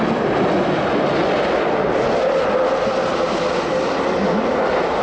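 Renault Zoé electric ice-racing car sliding past at speed: a steady rush of tyres on snow and ice and thrown snow, with a faint electric-motor whine held through the middle.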